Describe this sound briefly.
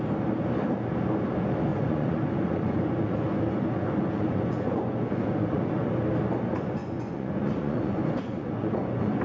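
Commercial kitchen exhaust hood fan running steadily: a loud, even noise with a constant hum.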